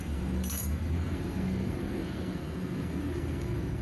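A short metallic clink about a second in as a stick-welding electrode holder is handled against a copper torch tube, over a steady low rumble.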